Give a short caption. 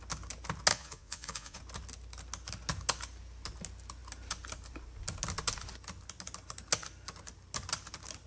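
Typing on a computer keyboard: a continuous, irregular run of keystroke clicks, some struck harder than others.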